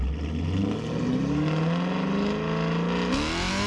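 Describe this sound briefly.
Exhaust of a 2018 Camaro SS's 6.2-litre LT1 V8 with long-tube headers and an MBRP axle-back, heard at the tailpipes while driving.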